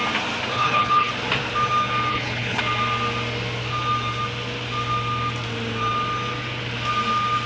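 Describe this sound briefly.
Compact track loader's engine running under load as it pushes through felled brush, its reversing alarm beeping steadily.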